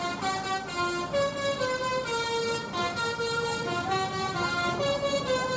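A tour bus's telolet horn playing a quick tune: a string of short horn notes stepping up and down in pitch, over traffic noise.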